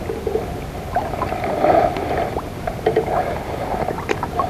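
Spinning reel being cranked in short bursts of whirring as a hooked largemouth bass is reeled in to the surface, with a few sharp clicks.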